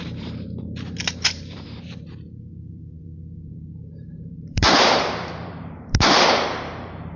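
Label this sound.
pistol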